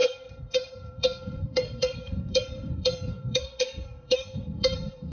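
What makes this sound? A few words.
cowbell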